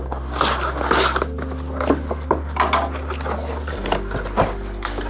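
Folding knife slitting the packing tape on a cardboard box, then the cardboard box being handled and its lid lifted open, with short clicks, scrapes and rustles.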